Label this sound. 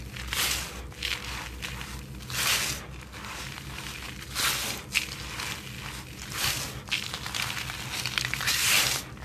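crumbling cement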